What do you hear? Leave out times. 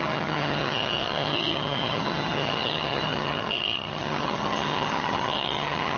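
Dense city traffic of cars, motorbikes and auto-rickshaws, engines running steadily, with frequent short horn honks from many vehicles.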